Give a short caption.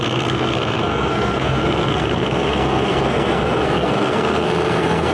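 Antique Oliver tractor engine running steadily as the tractor creeps forward on the pulling track.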